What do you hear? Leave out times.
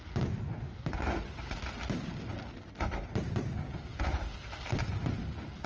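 A fireworks display from Pirotecnia del Mediterraneo going off in a rapid, near-continuous barrage of shell bursts and bangs.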